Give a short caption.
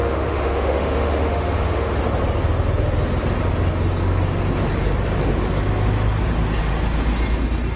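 Regiotrans passenger train moving along the platform.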